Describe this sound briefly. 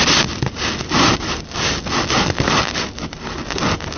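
Irregular scratchy rustling noise, coming and going in short bursts with brief gaps: the handling noise of a phone or tablet picked up by its own microphone as fingers work the touch screen.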